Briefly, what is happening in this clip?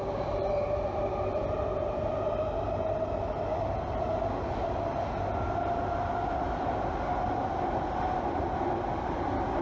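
Jubilee line 1996 Stock tube train heard from inside the carriage while running in a tunnel: a steady rumble of wheels and running gear. Over it a motor whine slowly rises in pitch as the train gathers speed.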